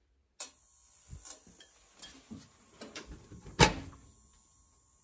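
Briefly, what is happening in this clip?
Irregular knocks and clunks of things being handled around a boiler cabinet, with quiet stretches between.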